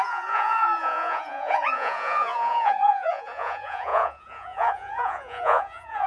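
A pack of sled dogs howling and yipping together, many voices overlapping in wavering, gliding calls. From about three and a half seconds in, repeated barking at about two barks a second takes over, with a low hum underneath.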